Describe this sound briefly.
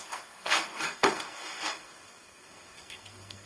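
Small clicks and light scraping of a clear plastic glazing piece being handled and pressed into a die-cast metal toy car body.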